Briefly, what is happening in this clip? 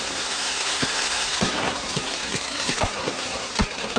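Aerial fireworks bursting.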